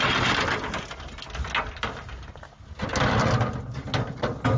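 Large riveted sheet-metal panel being lifted and stood on end, scraping and rattling in two noisy stretches, one at the start and one about three seconds in, with a few sharp knocks.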